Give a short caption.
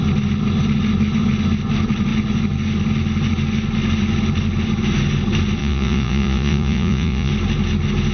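Motorcycle engine running steadily at highway cruising speed, heard from a camera mounted on the bike, with wind and road noise rushing past.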